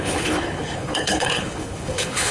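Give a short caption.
Steel ladle scraping and clinking against the inside of a stainless steel pot while stirring thick, simmering rice kheer: irregular light scrapes and taps with a few brief metallic rings.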